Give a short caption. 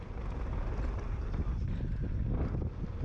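Wind rushing over the microphone of a Transition TR11 mountain bike riding down a dirt freeride trail. There is a steady low rumble from the tyres, with the bike rattling and ticking over the bumps.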